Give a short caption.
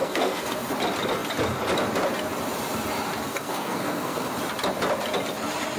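Several flywheel-driven mechanical punch presses running together, a steady machine din packed with quick clanking strokes as the dies stamp printed sheet-metal tea-jar parts.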